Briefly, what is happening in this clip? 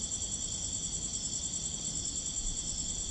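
Steady chorus of crickets trilling in several shrill layers.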